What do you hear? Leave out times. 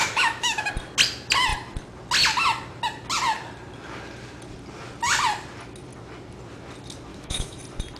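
Squeaker in a plush duck toy squeaking in irregular bursts as a dog chews on it.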